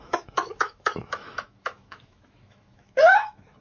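Laughter in a run of short breathy bursts, about three or four a second, fading away over two seconds. About three seconds in comes a single loud, high gasp of laughter that rises in pitch.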